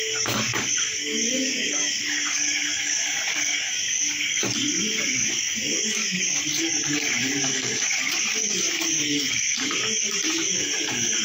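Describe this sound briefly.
Steady high-pitched chirring of crickets.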